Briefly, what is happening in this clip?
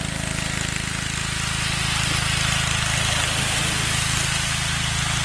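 1978 Wheel Horse C-101 garden tractor's single-cylinder engine running steadily while the tractor pushes wet snow with its front plow blade, with a faint steady high whine over it.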